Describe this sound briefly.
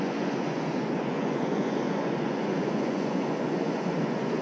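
Steady rush of water pouring over a low-head dam spillway.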